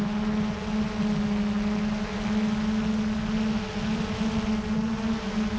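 Multirotor drone's motors and propellers whining steadily in flight, heard close up, a strong hum with higher overtones that waver slightly in pitch over a rough low rumble.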